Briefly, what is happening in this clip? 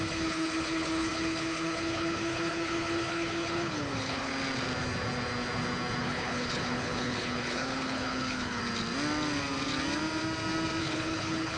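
Electric motor and propeller of a Firebird Stratos RC plane whining over rushing air, as heard from its onboard camera.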